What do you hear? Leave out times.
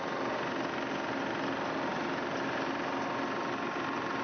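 Large Hitachi tracked wood chipper running hard: a loud, steady machine drone with several whining tones that shift in pitch a few times, over a rough grinding noise.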